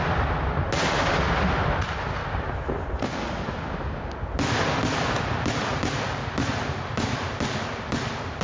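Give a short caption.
Daytime fireworks display.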